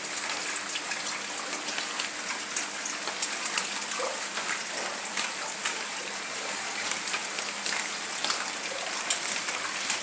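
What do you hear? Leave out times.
Heavy rain falling steadily: an even hiss dotted with many sharp ticks of individual drops striking surfaces.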